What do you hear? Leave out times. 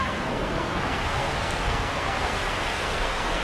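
Water rushing along a tube water slide under an inflatable family raft, a steady loud rushing noise.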